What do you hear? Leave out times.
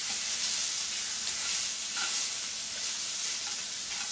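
Pork neck strips sizzling in a cast-iron skillet, a steady frying hiss, while they are stirred with a few faint clicks of the utensil against the pan.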